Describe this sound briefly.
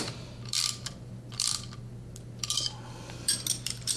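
Wrench and socket ratchet tightening the nut and bolt on a furnace blower motor's mounting bracket: scattered light metal clicks and scrapes.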